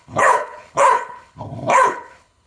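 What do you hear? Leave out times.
A dog barking in a steady series.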